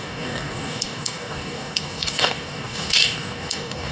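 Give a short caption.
Crazy Aaron's Thinking Putty being squeezed and kneaded by hand: faint, scattered small sticky clicks and pops.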